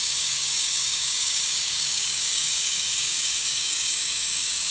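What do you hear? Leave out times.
Stainless steel pressure cooker venting steam: two short clicks.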